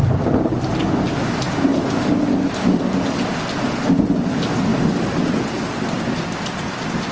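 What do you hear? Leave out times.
Heavy rain pouring steadily through a thunderstorm.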